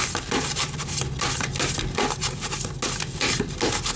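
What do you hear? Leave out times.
A tarot deck being shuffled and handled: an irregular run of quick, light clicks and snaps of card against card.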